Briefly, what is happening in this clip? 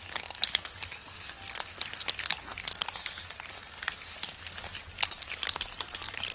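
Several cats crunching dry kibble together: a dense, irregular crackle of many small bites.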